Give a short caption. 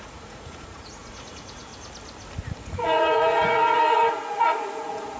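WDP4D diesel locomotive's horn.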